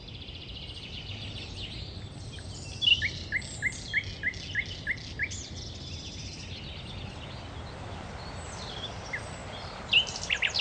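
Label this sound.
songbird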